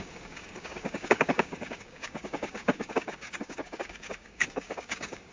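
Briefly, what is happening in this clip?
Crackling and rustling of carbon-fibre vinyl wrap film being handled, lifted and smoothed by hand on a car roof.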